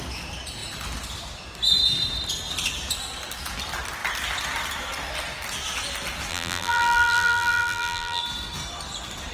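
Basketball game in a gym: a ball dribbled on the wooden floor, then a referee's whistle about one and a half seconds in. A gym buzzer sounds for nearly two seconds about six and a half seconds in, followed by another short whistle blast as play stops.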